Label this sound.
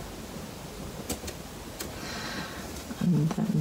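voice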